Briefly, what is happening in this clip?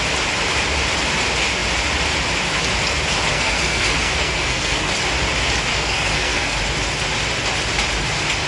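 Steady rain falling: an even, unbroken hiss with a low rumble underneath.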